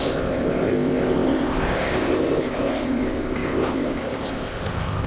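KTM 200 single-cylinder motorcycle engine under throttle, its pitch climbing for about two seconds, dropping sharply at a gear change, then rising and dipping again before easing off near the end.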